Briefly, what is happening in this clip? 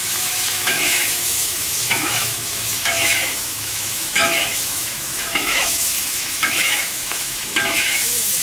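A long metal spatula scraping and turning small river fish with chili, garlic and ginger in a large iron wok, the food sizzling in hot oil.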